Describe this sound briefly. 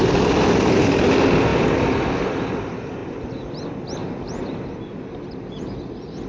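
A vehicle passing by.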